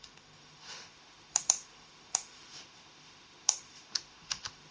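About seven short, sharp clicks of a computer mouse and keyboard, irregularly spaced, as text on a slide is clicked on and selected.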